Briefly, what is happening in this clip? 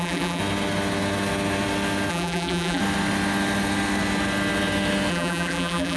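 SOUKUP Crafter window-and-door machining center running, its spindles giving a steady hum, as timber pieces are pushed through on the sliding table and machined.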